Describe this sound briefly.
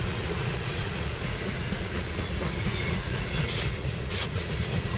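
Freight train of refrigerated boxcars rolling past close by: a steady loud rumble of steel wheels on rail.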